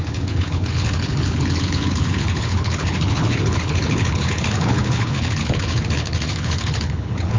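Twin-turbo 5.0 Coyote V8 of a 2019 Ford Mustang GT idling and rolling at low speed through a Corsa Xtreme catback exhaust, with a loud, rough, steady exhaust note.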